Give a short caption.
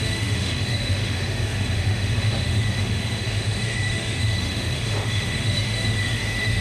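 Electric car-paint polisher running steadily as it buffs the paintwork: a constant low hum with a thin high whine over it.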